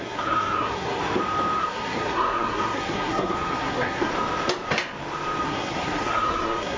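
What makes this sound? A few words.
excavator alarm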